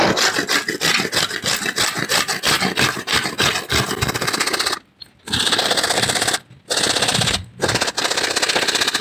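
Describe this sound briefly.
Peeled cassava root being grated on a flat stainless-steel hand grater into a steel bowl: fast, steady rasping strokes in runs.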